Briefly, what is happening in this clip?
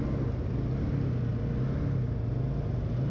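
Motorcycle engines running at low revs, their pitch rising and falling a little, as the bikes wade slowly through floodwater, with a wash of water noise.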